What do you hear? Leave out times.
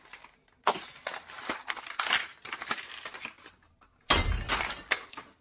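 Crinkling and crackling of plastic toy packaging (a clear blister and a plastic bag) being handled and opened, in several bursts.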